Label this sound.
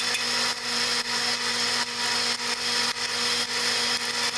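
milling machine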